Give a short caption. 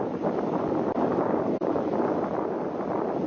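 Rough sea surf washing over rocks, with wind on the microphone: a steady rush of noise.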